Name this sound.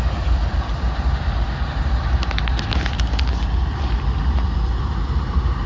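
locomotive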